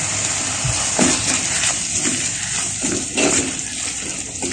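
Onion-tomato masala paste frying in oil with a steady sizzle, stirred with a wooden spatula that scrapes the pot a few times.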